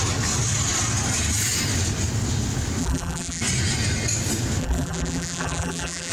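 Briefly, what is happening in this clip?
Double-stack intermodal container train of well cars passing close by, a steady loud rumble and clatter of steel wheels on rail.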